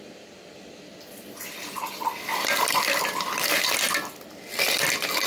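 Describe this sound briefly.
Maria biscuits being tipped into a stainless-steel food chopper bowl, clattering and crackling against the metal in two bursts.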